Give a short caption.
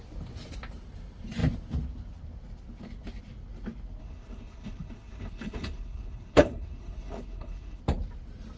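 Irregular clicks, knocks and clunks of a steering wheel and column being handled and worked into place in a stripped car interior, with scattered louder knocks and low thuds of the parts bumping the body.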